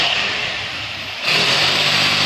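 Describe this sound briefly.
A power tool running steadily with a high, hissing whine.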